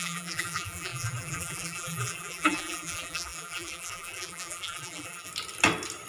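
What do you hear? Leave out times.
Breaded soya chunk cutlets deep-frying in hot oil in an aluminium kadhai, a steady sizzle.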